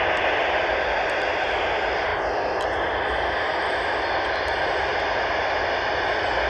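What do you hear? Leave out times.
Yaesu FT-470 handheld receiving the AO-91 amateur satellite's FM downlink: steady radio hiss with weak, noisy voices of other amateur stations coming through.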